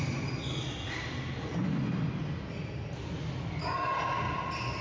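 Badminton play echoing in a large sports hall: racket hits on the shuttlecock and thuds of footwork, with voices and other courts in the background. A louder held high sound rises about four seconds in.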